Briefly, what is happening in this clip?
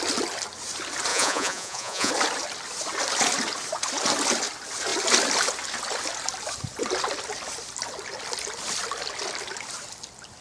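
Legs in waders wading through floodwater.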